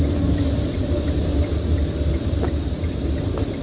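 Low, steady rumble of an SUV heard from inside the cabin, with a faint regular ticking about three times a second and a couple of light clicks near the end.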